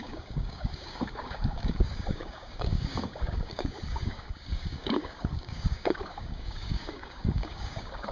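Kayak paddle strokes, the blades splashing and dripping in the water, in an uneven run of short splashes. Wind buffets the microphone with low rumbles.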